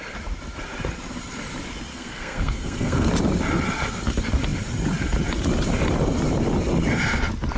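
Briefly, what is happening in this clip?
Knolly mountain bike rolling down dirt singletrack: tyres rumbling over the dirt, with rattles and sharp knocks from the bike over bumps and wind on the mic.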